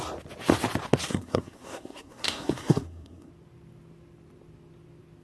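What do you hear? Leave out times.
Handling noise of a phone being worked into a wall cavity.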